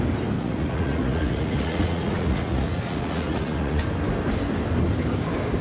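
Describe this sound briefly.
Double-stack intermodal container well cars of a freight train rolling past at speed: the steady, loud rumble of steel wheels on the rails.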